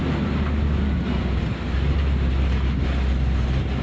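Open-sided safari ride truck driving along a track: steady low engine drone with rumbling road noise from the moving vehicle.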